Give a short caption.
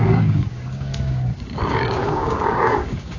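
Dromedary camels groaning and bellowing.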